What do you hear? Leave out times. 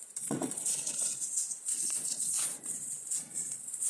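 Dry carnaúba palm straw rustling and crackling as it is handled and torn into strips by hand, in irregular strokes with sharp snaps.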